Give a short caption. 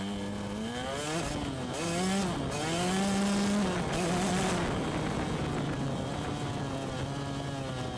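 Dirt bike engine running right at the bike-mounted microphone, its pitch rising and falling with the throttle several times.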